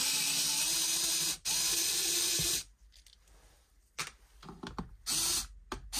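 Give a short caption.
Pen-style electric screwdriver backing out the screws of a Bluetooth speaker's housing.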